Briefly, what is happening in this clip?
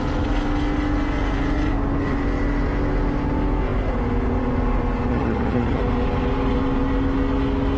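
BMW endurance race car's engine running hard at speed, heard from inside the stripped-out cabin.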